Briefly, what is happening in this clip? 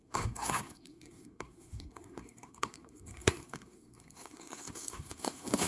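Clear plastic shrink-wrap being picked at and torn off a sealed trading-card box.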